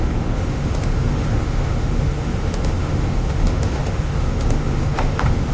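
A handful of faint laptop keyboard clicks, irregularly spaced, as values are typed in, over quiet room tone.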